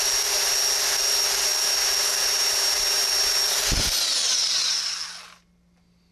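Handheld belt sander grinding a flat spot onto a black iron pipe tee: a harsh rasp with a steady high whine, switched off about three and a half seconds in and winding down with a falling pitch. Two light clicks follow near the end.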